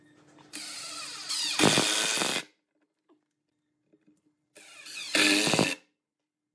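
Cordless drill driving screws into pine, in two bursts of a few seconds and about a second, each getting louder partway through.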